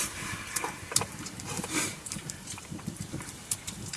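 Eating sounds: chewing and small irregular clicks as rice and greens are eaten by hand from steel plates, with two brief scraping rustles, near the start and about two seconds in.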